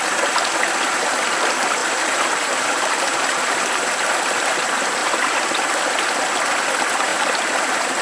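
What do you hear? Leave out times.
Shallow rocky stream running steadily, water spilling over a small cascade between boulders into a pool: an even, unbroken rush with little low rumble.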